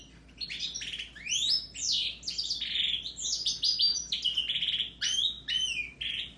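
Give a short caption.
Caged European goldfinches and canaries singing together: fast, twittering phrases of trills and quick rising and falling notes, broken by short pauses.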